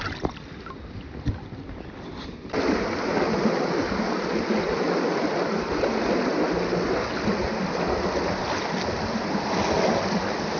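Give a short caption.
Light water splashing as a pike is released by hand.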